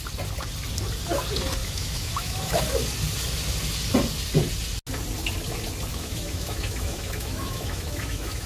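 Water sloshing and splashing in a steel basin as pickled cucumbers are rinsed by hand and lifted out into a plastic basket, with a few small knocks. The sound breaks off suddenly about four and a half seconds in.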